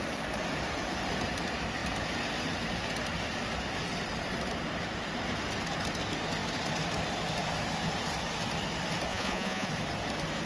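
O gauge Atlas Multi-Max auto carrier cars rolling past on three-rail track: a steady, unbroken rumble of wheels on rail.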